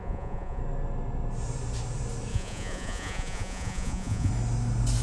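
Steady low mechanical rumble, with a hiss that comes in about one and a half seconds in and a few quick sharp clicks near the end.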